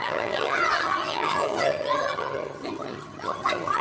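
A crowd of children chattering at once, many voices overlapping in a large hall.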